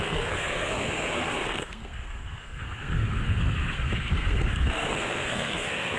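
Skateboard wheels rolling fast over a rough paved path: a loud, steady rolling roar with a low rumble. It eases for about a second starting one and a half seconds in, then picks up again.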